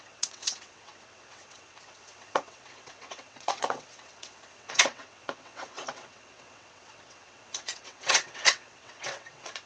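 Small wooden stick stirring two-part epoxy on a sheet of paper and dabbing it onto a small motor in a plastic frame: faint, irregular scrapes and light taps.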